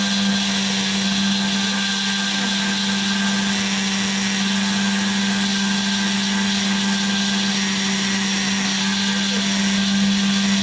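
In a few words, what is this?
CNC router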